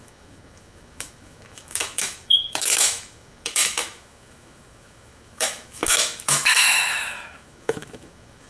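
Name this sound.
clicks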